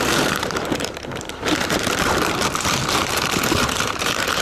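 Plastic inner bag of a cereal box crinkling and rustling as it is tugged and pulled open, with a brief lull about a second in.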